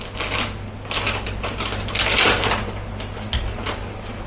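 Scattered light clicks and crinkles of a small plastic packet being handled in the hands, with one sharper click about two and a half seconds in.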